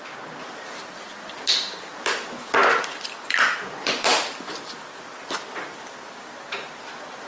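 Sharp clicks and knocks of makeup containers and tools being handled: about six in quick succession, then a few fainter ones.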